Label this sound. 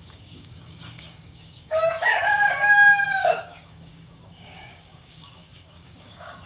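rooster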